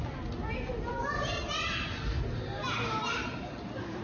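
Several children calling out together in high voices, loudest around the middle, over the rumble of movement on a stage in a hall.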